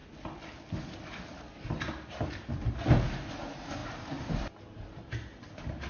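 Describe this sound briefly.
Plastic shopping bags and cellophane wrapping rustling and crinkling as groceries and cake boards are handled, with several knocks.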